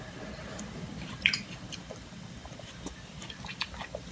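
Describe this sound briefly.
Hot pot broth simmering: a low steady rumble with scattered small pops and ticks.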